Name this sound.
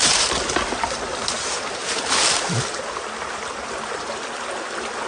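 footsteps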